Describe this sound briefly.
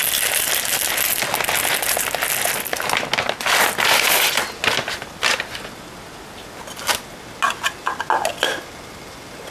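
Crinkling of a coffee bag and the rattle of beans being handled.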